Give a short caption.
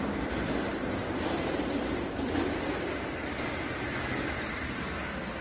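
Casters of a heavy wheeled machine rumbling and rattling as it is rolled across a concrete floor, growing fainter as it moves away.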